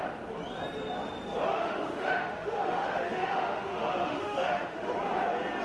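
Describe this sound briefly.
A large crowd shouting, many voices at once without a break.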